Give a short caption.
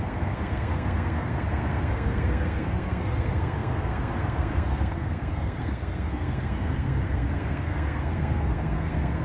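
Steady engine and road noise of a vehicle moving along a freeway, a constant low drone.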